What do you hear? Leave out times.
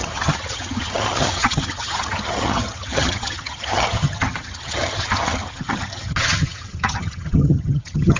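Small fish wriggling and splashing in a shallow, muddy rice-field ditch, with irregular wet patters and trickles. They are sparse for a while.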